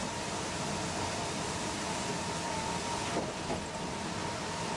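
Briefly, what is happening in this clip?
Inside an Orion V diesel transit bus cruising at highway speed on a wet road: a steady roar of engine and tyres on wet pavement, with a constant whine and a few faint clicks from the windshield wipers.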